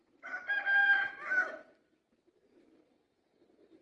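A rooster crowing once, a loud call of about a second and a half that starts about half a second in and swells twice before breaking off.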